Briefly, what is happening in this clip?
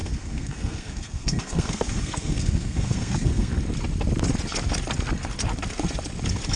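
Mountain bike riding fast down a dirt singletrack: a steady wind rumble on the microphone, with constant clattering and rattling of the bike over bumps.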